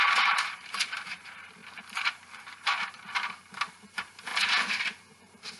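Parchment paper rustling and crinkling in several short bursts under hands pressing and patting pastry dough flat on it, loudest at the start and again about four seconds in.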